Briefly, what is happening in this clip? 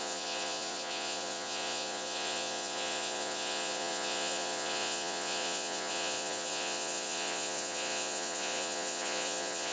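Panasonic TAWERS AC-MIG robotic welding arc on aluminium at 55 A, buzzing steadily as the torch lays a spiral-weave bead, with a faint regular pulsing through the buzz.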